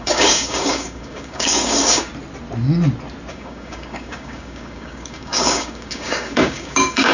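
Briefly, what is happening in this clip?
A person slurping jjajangmyeon (noodles in black bean sauce) in three long slurps, with two short low hums in between.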